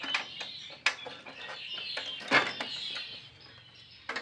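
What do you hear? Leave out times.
Bolts, washers and a steel bracket clicking and clinking in irregular knocks as the bracket is fitted to a radiator by hand, with birds chirping faintly in the background.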